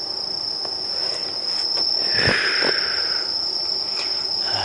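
Night insects trilling steadily at one high pitch, with a brief soft rustle and a couple of faint clicks about halfway through.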